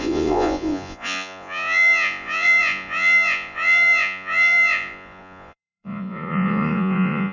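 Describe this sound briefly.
A string of different animal calls played one after another: pigeons cooing first.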